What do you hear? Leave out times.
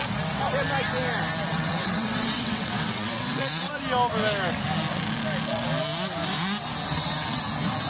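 Small youth dirt-bike engines revving up and down as the riders work the throttle.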